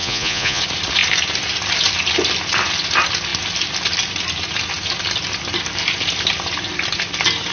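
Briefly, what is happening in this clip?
Beaten egg omelette mixture frying in hot oil.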